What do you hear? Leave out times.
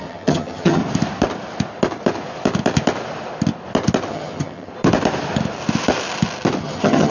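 Aerial fireworks bursting in quick succession.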